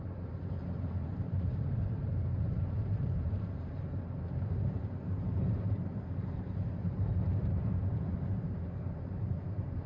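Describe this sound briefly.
Vehicle engine and road noise heard from inside the cabin while driving. The engine note climbs as it accelerates.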